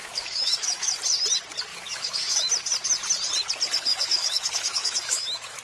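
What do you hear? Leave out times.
Heavy rain pouring and splashing.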